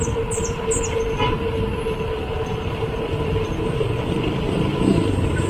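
Bicycle rolling along a concrete road, picked up by a handlebar-mounted camera: steady tyre rumble and wind noise with a constant hum running under it, growing slightly louder near the end.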